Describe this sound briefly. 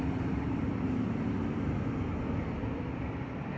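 New York City subway train moving on the track with a rumble.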